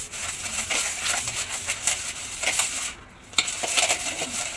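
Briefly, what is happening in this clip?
A metal spoon beating soft butter in a plastic mixing bowl, creaming it by hand: a quick, irregular run of scraping clicks and taps.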